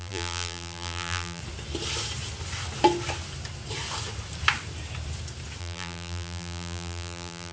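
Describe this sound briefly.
A hand mixing raw chicken pieces with spice powders and chopped mint and coriander in a metal pot: wet squishing and rubbing, with about five sharp knocks against the pot along the way.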